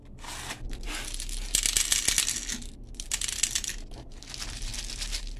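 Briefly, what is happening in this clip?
Plastic toy pellet gun being handled.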